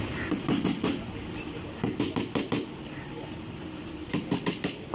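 Hammer striking on a wooden door panel and its straightedge guide in three quick runs of four to six blows each, with pauses between. This is the guide being set for routing grooves.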